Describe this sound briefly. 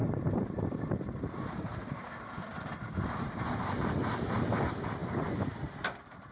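KamAZ dump truck's diesel engine running, heard through a rushing, noisy rumble.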